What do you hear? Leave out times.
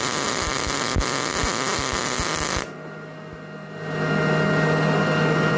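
Miller 211 MIG welder arc laying a bead on thin auto-body sheet steel at the 4.5 voltage setting.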